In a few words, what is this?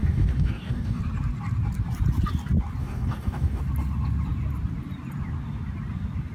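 dog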